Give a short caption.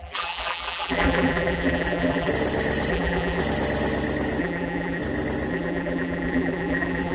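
Cadillac Escalade ESV V8 starting on a cold start through a Flowmaster Super 44 muffler.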